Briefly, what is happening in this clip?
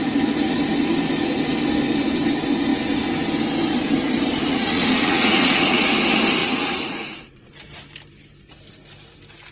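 Water running from a hose into a stainless electric brewing kettle as it fills, a steady rushing noise that changes character as the level rises.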